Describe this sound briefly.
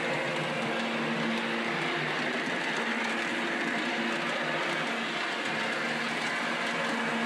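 Electric model trains running on metal track: a steady motor hum with the rolling rattle of wheels on the rails.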